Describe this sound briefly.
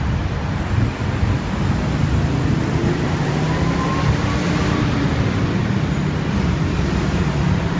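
Street traffic: motor vehicles running and passing.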